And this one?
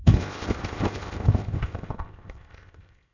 Sound effects > Other
Smashed/demolished brick wall crumbling/caving in
A brick wall being hit heavily, after which you can hear it crumbling and bricks rolling over the floor.